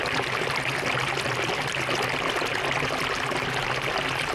La Source, fontaine bassin artificiel
Rue Alain Fournier, Fontaine dans bassin artificiel à Orléans - La Source (45 - France)
> En construction sur la carte...
Orléans, France, May 2011